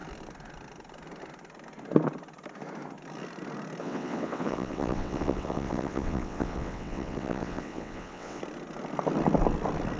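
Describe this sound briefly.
Mountain bike rolling over a rough, rooty forest singletrack: tyre rumble and rattle from the bike, with sharp knocks as the wheels strike roots and rocks.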